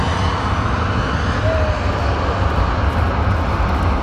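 Engines of a Lufthansa Airbus A380 (four Rolls-Royce Trent 900 turbofans) running steadily at approach power as the airliner descends on short final toward landing.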